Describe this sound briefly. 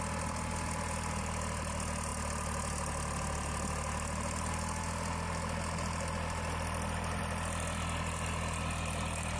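Massey Ferguson 9500 tractor's diesel engine running steadily under load, driving a rotavator that is tilling dry soil.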